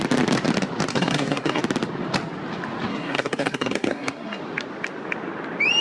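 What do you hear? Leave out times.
Finale of a professional fireworks display: a dense barrage of aerial shell bangs and crackling.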